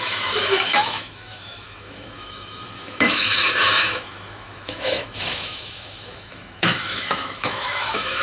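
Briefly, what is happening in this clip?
A slotted spatula stirring and scraping thickening milk around a stainless steel pan, in several spells with a few sharp knocks against the pan. The milk is being boiled down to khoya and is close to drying out, so it is kept stirred.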